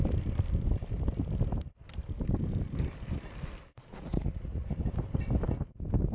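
Wind buffeting the camera microphone, with road rumble from a recumbent trike being ridden, plus a few light clicks. The sound breaks off abruptly about every two seconds where short clips are spliced together.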